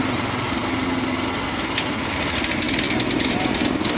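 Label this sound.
asphalt cutter engine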